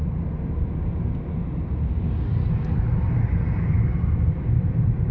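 Steady road noise inside a moving Hyundai Elantra's cabin at highway speed: a low rumble of tyres and engine, with a hiss that swells and fades a few seconds in.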